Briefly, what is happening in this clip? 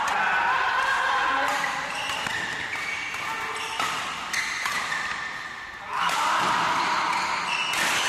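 Repeated sharp racket strikes on a badminton shuttlecock and players' footfalls during a doubles rally, over people's voices and shouts.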